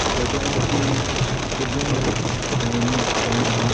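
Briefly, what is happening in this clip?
Heavy rain falling on a car's roof and windscreen, mixed with tyres on the wet road, heard from inside the slowly moving car as a steady hiss.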